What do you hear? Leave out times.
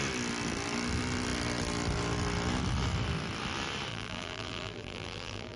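A Saito 72 four-stroke glow engine on a model airplane running on the ground.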